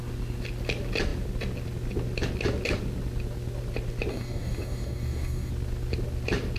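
Plastic razor blade scraping the water pump mounting surface of an outboard lower unit clean, in short irregular strokes, with one sharper scrape about six and a half seconds in.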